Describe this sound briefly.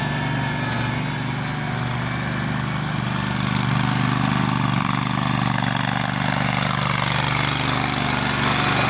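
Power King 1620 lawn tractor's engine running steadily as the tractor drives across grass.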